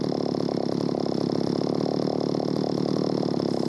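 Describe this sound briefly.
Solo 616 VA chainsaw's two-stroke engine idling steadily with a fast, even pulse.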